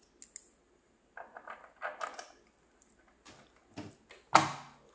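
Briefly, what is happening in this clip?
Small machine screws and a hex key clicking, tapping and scraping against a plastic timing wheel and its metal bearing block as the screws are fitted and driven in by hand: a string of irregular sharp clicks with a short stretch of scraping.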